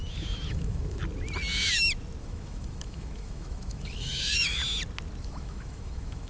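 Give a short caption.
Eurasian coots calling.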